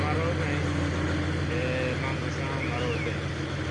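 Heavy dump truck's diesel engine droning steadily and low as the truck wades through deep floodwater, with faint voices of onlookers over it.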